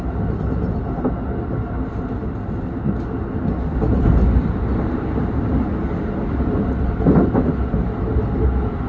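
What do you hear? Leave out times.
Running noise of an electric train heard from inside the carriage: a steady rumble of wheels on rail with irregular clicks and knocks over rail joints and points.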